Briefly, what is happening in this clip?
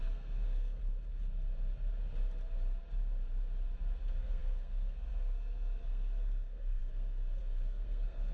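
Farm tractor engine running steadily, a deep rumble with a faint steady whine above it.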